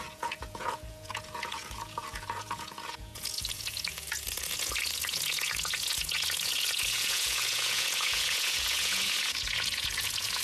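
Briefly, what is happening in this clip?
Spices, curry leaves and pandan sizzling in hot oil in a clay pot, stirred with a coconut-shell spoon that clicks and scrapes against the pot.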